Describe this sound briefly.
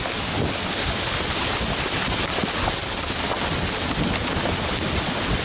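Steady rain pattering on the leaves and on the camera.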